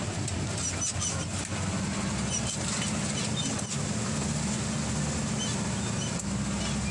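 Truck engine running steadily inside the cab as the truck crawls over a rough gravel track, rising in pitch about one and a half seconds in. Scattered knocks and rattles come from the cab and load as it jolts over the stones.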